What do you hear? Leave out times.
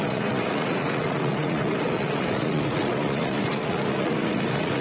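Double-shaft shredder running steadily with a constant motor hum, its toothed blade shafts tearing through waste clothing and textiles.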